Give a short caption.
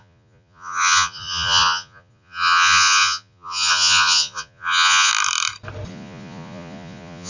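Rusty, unlubricated bevel gears of an antique hand drill grinding and rattling as they are turned, in about five short bursts.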